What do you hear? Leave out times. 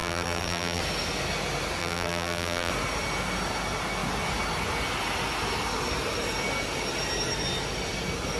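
Continuous rotary-drum carbonization furnace plant running: a steady, even mechanical rumble with a low hum and faint high, steady whines.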